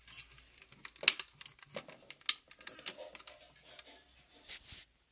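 Handling noise: scattered light clicks and taps of things being moved about on a wooden desk, two sharper clicks about one and two and a half seconds in.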